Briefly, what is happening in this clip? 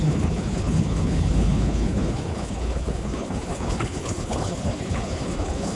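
Steady low rumble of passing vehicle traffic.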